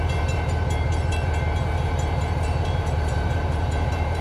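An EMD SD40-2 diesel-electric locomotive's 16-cylinder two-stroke 645 engine running close by: a steady, loud, deep rumble with faint rapid ticking over it.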